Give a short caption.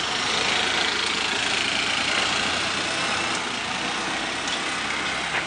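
A car engine running as the car approaches slowly.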